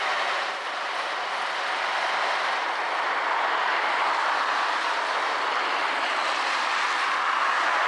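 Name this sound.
gravel pouring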